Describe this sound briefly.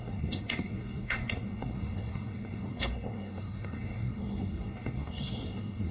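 Cockatiels making a few short, sharp clicks and taps at a mirror against a steady low room hum.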